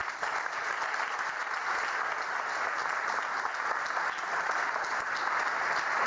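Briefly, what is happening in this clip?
Audience applauding.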